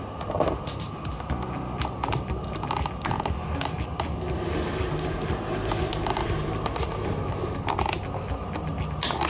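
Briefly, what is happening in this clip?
Scattered light clicks and taps over a faint steady hum.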